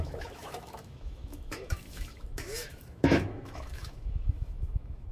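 Water splashing and dripping as hands work in a tub and a steel bowl of water, with two louder splashes, one right away and one about three seconds in.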